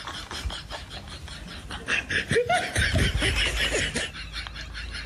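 A person laughing in short repeated bursts, loudest and highest between about one and a half and three and a half seconds in.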